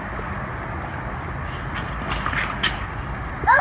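A toddler's tricycle rolling over a concrete patio: a low, steady rumble with a couple of faint clicks in the second half.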